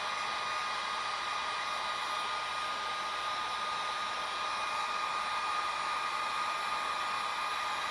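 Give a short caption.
Heat gun blowing steadily, its airflow rushing with a steady motor whine, as it heats a solder-sleeve splice until the low-melting solder ring melts.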